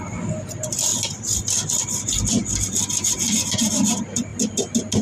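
Metal spoon scraping rice flour through a stainless-steel wire-mesh sieve: quick repeated rasping strokes, a few a second, sharpest near the end.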